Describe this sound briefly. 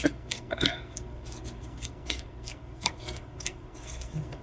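Tarot cards being handled and shuffled: faint, irregular clicks and snaps of card stock.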